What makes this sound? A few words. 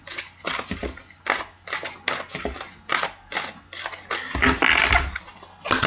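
playing cards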